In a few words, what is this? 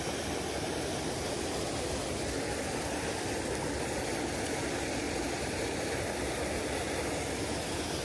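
stream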